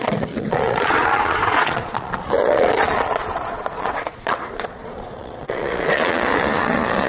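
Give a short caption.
Skateboard wheels rolling on concrete, broken again and again by the sharp pop of the board's tail and the clack of landings as the skater does flip tricks.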